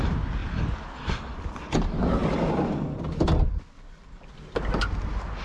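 Knocks and clatter of a CAKE electric motocross bike being handled and wheeled out of the back of a van, with the door and metal parts banging, over a steady low rumble on the bike-mounted microphone.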